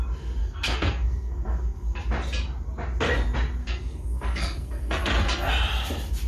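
Plate-loaded barbell knocking and clanking in a squat rack during a set, several sharp separate knocks, over a steady low hum.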